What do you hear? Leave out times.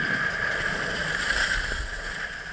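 Skis sliding and carving on packed snow, a steady hiss that swells and fades with each turn, with wind on the microphone.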